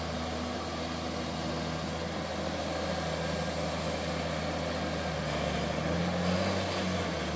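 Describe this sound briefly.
Valtra T191 tractor's six-cylinder diesel engine working in deep mud.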